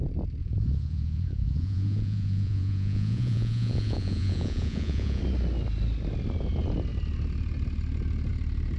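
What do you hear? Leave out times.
Dodge Ram pickup's Cummins turbo-diesel revving as the truck ploughs through deep snow, the engine note rising and falling several times.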